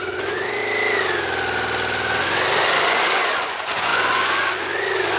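Dual-sport motorcycle engine running and being revved, its pitch rising and falling several times as the bike pulls away over snow.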